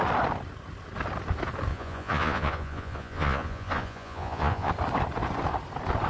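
Wind buffeting the microphone of a moving road vehicle, gusting every second or so over a low road rumble.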